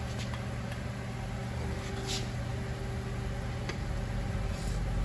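Steady low hum of shop machinery, with a couple of faint light clicks of an aluminium piston with no rings being set down into a cylinder bore of an engine block.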